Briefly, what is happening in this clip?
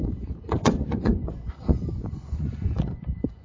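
A few sharp knocks and clunks over an irregular low rumble, typical of a car door or bonnet being handled.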